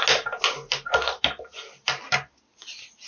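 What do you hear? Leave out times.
Sheets of thick printmaking paper handled by hand on a wooden table.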